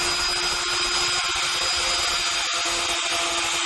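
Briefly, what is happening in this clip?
Dongcheng DMR12 1600 W wood router running at speed while cutting a groove along an aluminium composite cladding panel: a steady whine over the hiss of the cut, with no change in pitch or load.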